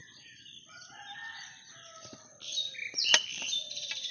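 A rooster crowing, with small birds chirping. A steel tumbler presses and knocks on a steel plate as boiled potatoes are mashed, with one sharp metal clink about three seconds in, the loudest sound.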